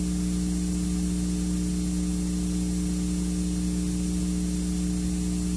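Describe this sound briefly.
Steady electrical hum.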